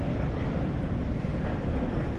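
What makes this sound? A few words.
airport terminal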